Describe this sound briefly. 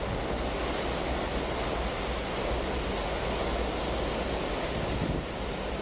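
Steady rush of the churning wake behind a car ferry's stern, with wind buffeting the microphone.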